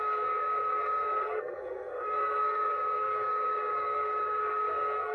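Recorded diesel horn from the onboard sound system of a Menards O gauge Santa Fe F-unit model locomotive: two long blasts with a short break a little over a second in. The longer blast comes from holding the horn button down and tapping it, because a single press gives only a short toot.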